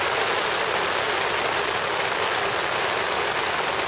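Rain falling steadily on the fabric of a tent, heard from inside it.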